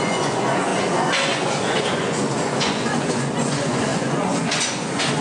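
Small underground mine rail cars running on the track, a steady loud rumble with irregular sharp clicks and clanks from the wheels and couplings, and voices underneath.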